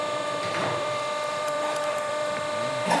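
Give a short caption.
Corghi AGT Tilt Car Mate tyre changer's electric drive humming steadily, with a few light clicks and knocks.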